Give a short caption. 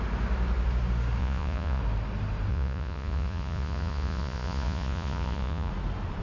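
Road traffic: cars driving past on a city street, a steady low rumble that swells as vehicles go by.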